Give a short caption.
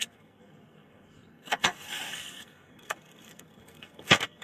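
Kitchen knife cutting a raw potato slice into strips on a steel plate.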